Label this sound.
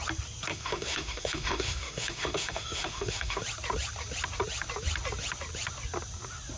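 pump sprayer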